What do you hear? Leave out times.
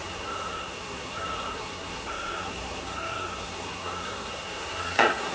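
Grapple skidder's diesel engine running as it backs up.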